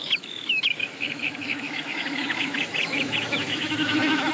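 Common snipe drumming in its spring display dive: a fast pulsing, goat-like bleating hum made by its outer tail feathers, starting about a second in and swelling louder near the end. Thin high calls of other birds run over it.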